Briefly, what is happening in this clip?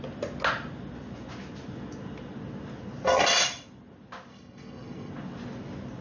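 Kitchen handling sounds: scattered clicks and knocks of metal bowls and utensils.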